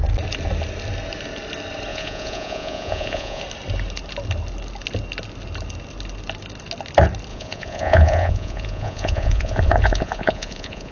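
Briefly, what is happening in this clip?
Underwater background with scattered faint clicks and a few knocks.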